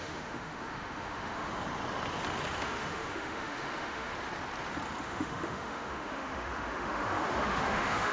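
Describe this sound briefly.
Road traffic: cars driving past one after another, each one swelling and fading.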